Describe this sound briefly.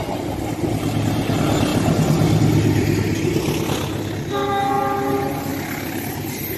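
Passenger trains running past close by.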